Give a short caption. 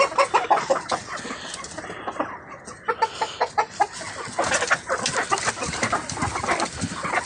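A flock of Black Australorp chickens clucking and calling, many short overlapping calls with scattered sharp clicks.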